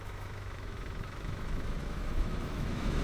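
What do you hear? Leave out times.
Wind buffeting and motorcycle riding noise picked up by a lavalier mic in a motorcycle helmet, on a KTM 390 Adventure at about 50 km/h with the visor open.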